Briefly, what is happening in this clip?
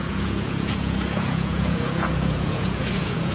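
Steady low motor rumble, like a vehicle engine running, with a few faint ticks and rustles over it.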